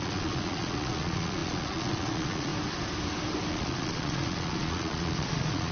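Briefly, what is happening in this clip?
Steady whooshing background noise with a faint low hum and a faint steady tone.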